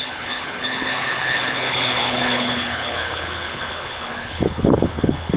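Electric motor and propeller of a Hobbico Electristar RC trainer plane whining overhead, swelling as it passes and then fading away. Near the end come several loud, short thumps on the microphone.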